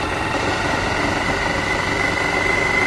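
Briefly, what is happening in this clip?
Suzuki V-Strom DL1000's V-twin engine running steadily under way, with tyre noise from the gravel track and wind.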